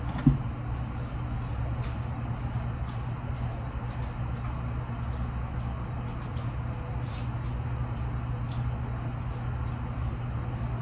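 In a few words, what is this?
hum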